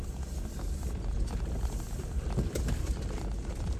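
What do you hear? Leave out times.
Off-road Jeep driving slowly over a rough dirt trail: a steady low engine and drivetrain rumble with scattered knocks and rattles from the body and suspension over bumps and dips.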